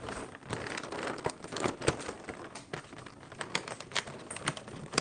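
Cardboard advent calendar door being pried open and the packaging inside handled: irregular clicks, taps and rustles.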